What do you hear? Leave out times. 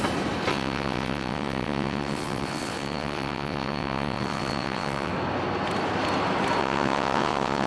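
Freight train of covered hopper cars rolling past on the rails.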